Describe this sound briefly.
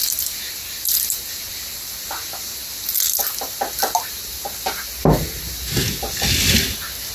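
Light tabletop handling sounds: faint scattered ticks.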